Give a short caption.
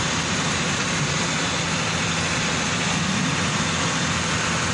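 A vehicle's engine running at a steady pitch, heard from inside the vehicle as it drives, over a constant rush of road noise.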